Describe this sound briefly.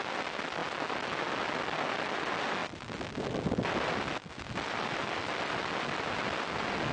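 Wind buffeting an outdoor camera microphone: a loud rushing hiss that cuts abruptly between stronger and weaker gusts.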